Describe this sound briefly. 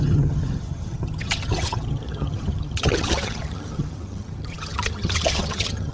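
A hooked striped bass splashing at the surface beside a kayak, in several short bursts as it thrashes on the line.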